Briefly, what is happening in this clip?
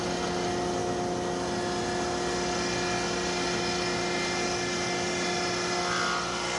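Delta thickness planer running with boards feeding through the cutterhead: a steady, loud machine sound with a hum of several held tones and a hiss of cutting.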